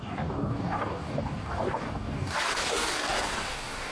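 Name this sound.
water splashing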